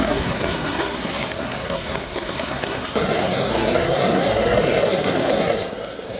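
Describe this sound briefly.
Rain and running water on a flooded street, a steady hiss.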